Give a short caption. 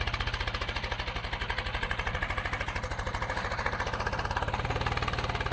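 Swaraj tractor's diesel engine running steadily as it pulls a trolley over a sandy track.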